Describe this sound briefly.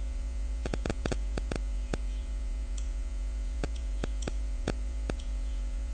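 Computer mouse clicking: sharp single clicks scattered throughout.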